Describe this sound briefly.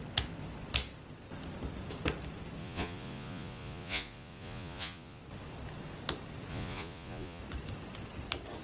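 Lego Technic plastic parts being pressed together by hand, each joint snapping home with a sharp click.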